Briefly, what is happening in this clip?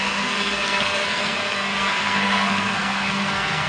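Life-Like HO-scale shaft-drive locomotive running on the track: a steady motor and gear whir over a low hum, swelling and easing a little. It is a little bit noisy, which the owner puts down to a 3D-printed drive shaft that probably needed more filing to run smoother.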